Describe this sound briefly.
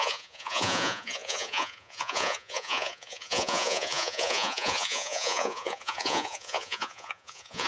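Silver model car being crushed under foot by model cars strapped to the feet: repeated crunching, cracking and clinking of metal and plastic as it breaks apart, with small pieces falling on a concrete floor.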